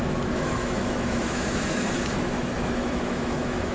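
Steady whooshing of an electric fan running, with a faint high hiss for about a second midway through as a draw is taken on a vape with a rebuildable dripping atomizer.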